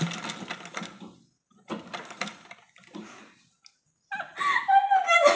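Zenith treadle sewing machine stitching in three short stop-start bursts of rapid clatter, each lasting under a second or so. Near the end, a woman laughs loudly.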